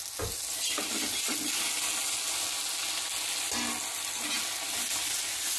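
Banana-leaf parcel of pomfret sizzling with a steady hiss on a dry, unoiled flat tawa over a high flame, with a slotted metal spatula knocking and scraping on the pan a few times.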